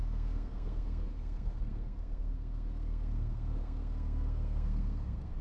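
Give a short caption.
Small outboard motor on an inflatable dinghy running steadily under way.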